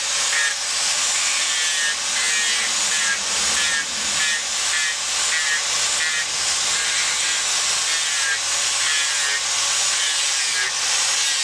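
Electric angle grinder running steadily, its disc grinding into a block of monkeypod wood, with a rasping that pulses about twice a second over a steady motor whine.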